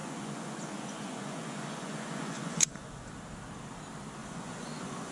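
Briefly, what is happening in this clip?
Steady outdoor background noise.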